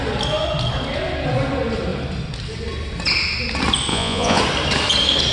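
Badminton rally: from about halfway in, rackets crack against the shuttlecock several times while sneakers squeak on the court floor, over background voices.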